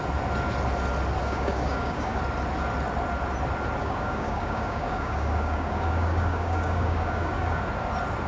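Steady distant urban rumble with a constant thin whine, the low rumble swelling slightly about five and a half seconds in; no train passes close by.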